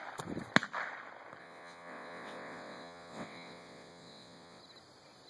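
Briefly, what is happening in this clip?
Shotgun fire from dove hunters.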